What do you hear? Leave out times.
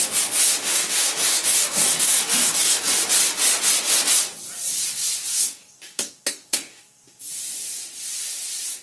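Sandpaper on a hand sanding block rubbed back and forth over cured body filler on a 1966 Ford F100's steel cab panel, in fast, even strokes, feathering the edges of the filler.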